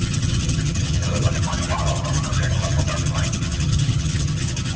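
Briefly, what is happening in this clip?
A car engine at a drag strip revving up hard.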